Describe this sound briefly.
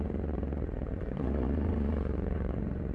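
2021 Honda Africa Twin 1100 DCT's parallel-twin engine, stock exhaust, heard while riding.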